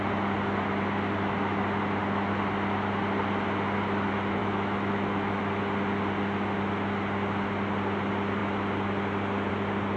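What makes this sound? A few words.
dam spillway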